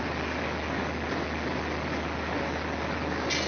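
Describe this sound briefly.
G-scale model trains running on their track: a steady rumble of wheels and motors with a low hum underneath.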